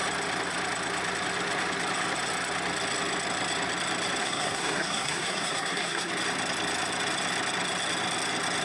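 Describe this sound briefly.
Milling machine end mill cutting a flat into a heat-treated steel R-8 shank, with steady motor and cutting noise and a steady high whine. The steel is hard and the cut goes slowly.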